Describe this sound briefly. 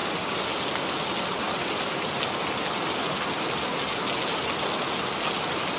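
Steady rainfall: an even, unbroken hiss of rain.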